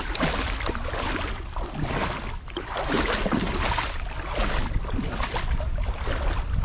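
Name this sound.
water splashing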